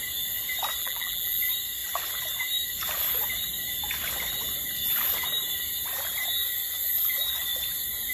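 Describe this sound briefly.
A steady chorus of night insects chirring over water.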